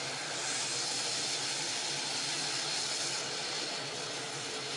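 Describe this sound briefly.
Sikorsky UH-60 Black Hawk helicopter's twin GE T700 turboshaft engines running on the ground: a steady, high rushing turbine noise.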